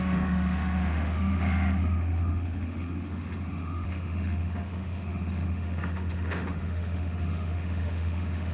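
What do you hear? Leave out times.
Diesel engines running steadily as a hydraulic excavator loads earth into a Massey Ferguson 385 tractor's trolley. A whining tone bends up and down in pitch, and a few sharp knocks stand out.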